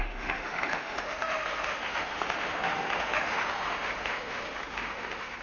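Crowd applauding, a dense clatter of many hands clapping that tapers off near the end.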